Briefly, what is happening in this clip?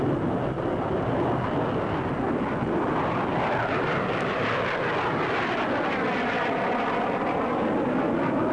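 Avro 698 delta-wing bomber prototype with four Rolls-Royce Avon jet engines flying past, a steady loud jet noise.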